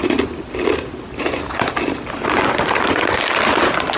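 A plastic snack-chip bag crinkling as it is handled, with a chip crunched between the teeth. The crackling is densest late on.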